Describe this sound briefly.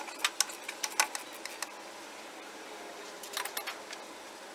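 Ratchet wrench clicking in short clusters, with light metallic clinks of the socket and tools, as the 17 mm bolts holding a power steering pump are turned out.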